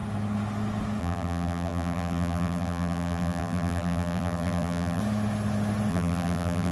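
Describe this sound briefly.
A CAT D6R XL crawler bulldozer's diesel engine running steadily under load.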